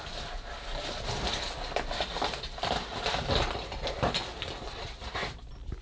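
Plastic padded mailer crinkling and rustling as it is handled and a hand rummages inside it, a steady run of irregular crackles that dies down about five seconds in.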